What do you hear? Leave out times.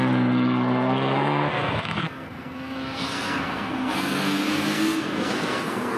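A Mitsubishi Lancer Evolution rally car's engine running hard at high revs as it drives off on gravel.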